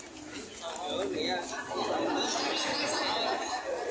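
Spectators chattering, several voices talking over one another, growing louder and busier in the second half.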